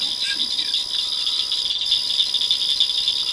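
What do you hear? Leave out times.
Steady chorus of night insects such as crickets: a continuous high, finely pulsing trill.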